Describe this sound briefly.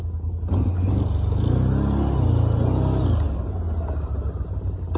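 Can-Am 1000 ATV's V-twin engine running under changing throttle while it crawls through rough woodland trail.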